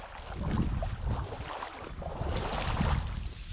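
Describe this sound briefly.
Rushing river water mixed with wind buffeting the microphone, coming in irregular surges.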